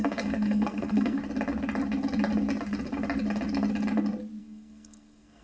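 Water in a Nitro hookah's base bubbling steadily as a long pull is drawn through the hose: the first pull on a freshly lit bowl. The bubbling stops about four seconds in.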